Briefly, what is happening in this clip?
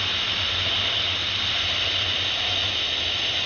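Steady rushing of airflow over a camera mounted on the tail of a PIK-20 sailplane in gliding flight: a high hiss over a low rumble.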